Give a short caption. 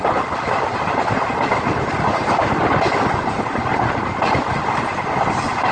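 Passenger train running, heard from a coach window: a steady rumble with the wheels clicking over rail joints.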